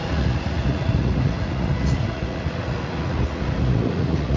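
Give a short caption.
Double-stack freight train's cars rolling past with a steady rumble of steel wheels on rail, broken by a few faint clicks.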